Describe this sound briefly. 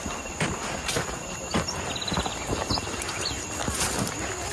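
Footsteps on bare soil, an irregular run of soft knocks as someone walks between garden beds, with a couple of short high chirps.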